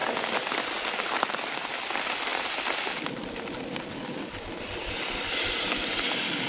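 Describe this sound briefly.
Trangia stove's gas burner burning at full flame with a steady low rush and a few sharp clicks.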